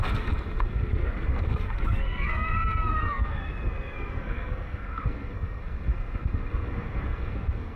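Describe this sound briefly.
Jet airliner passing low overhead.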